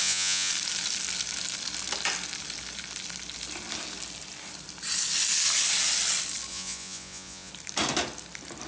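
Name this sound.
tempering sizzle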